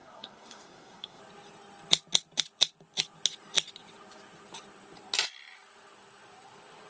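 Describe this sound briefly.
Chef's knife chopping bell peppers and tomato on a cutting board: sharp knocks of the blade striking the board in quick irregular runs with short pauses.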